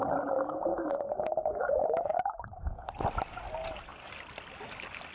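Muffled underwater sound, heard through a camera held below the surface: gurgling water with a wavering tone and many sharp ticks. About two and a half seconds in it switches to open air, with wind and choppy sea water hissing.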